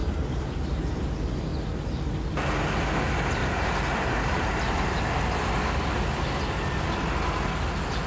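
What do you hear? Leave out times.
Farm tractor engine running steadily while tilling a flooded rice paddy, a low engine drone.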